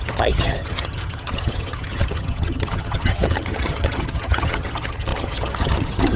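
Mountain bike rolling over a loose, rocky gravel trail: tyres crunching over stones with scattered irregular clicks and rattles, over a steady low wind rumble on the microphone.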